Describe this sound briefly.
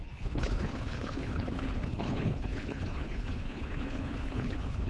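Mountain bike ridden along a dirt trail, heard from the rider's action camera: wind buffeting the microphone over the rumble of tyres on dirt and stones, with small clicks and rattles from the bike over bumps.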